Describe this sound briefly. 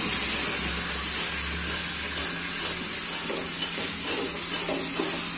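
Water poured into a hot kadhai of roasted halwa mixture, hissing and sizzling as it hits.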